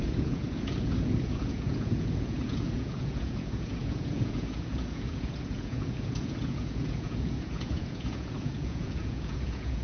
Soundscapes > Nature
STORM-Samsung Galaxy Smartphone, CU Heavy Rain, Loud Thunder Rumbles, Overlapped Nicholas Judy TDC
Heavy rain overlapping loud thunder rumbles.
loud, heavy, Phone-recording, rain, rumble, thunder, overlap